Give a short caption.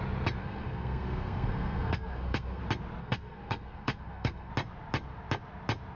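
Hand hammer driving nails to fasten clay Spanish roof tiles. A few spaced blows come first.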